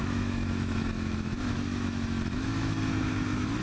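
Sport motorcycle engine running steadily under way, its pitch stepping up slightly three times as the revs climb, over a steady rush of wind noise.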